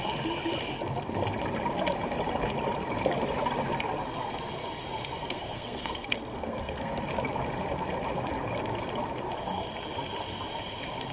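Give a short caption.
Scuba diver breathing through a regulator, heard underwater through the camera housing: a steady muffled rush of water and bubbles.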